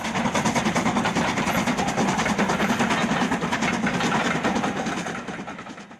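Steam locomotive hauling a train at speed, its exhaust beating in a fast, even rhythm of about five beats a second. The sound fades in shortly after the start and fades out near the end.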